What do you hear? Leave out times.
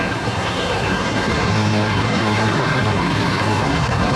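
Road traffic.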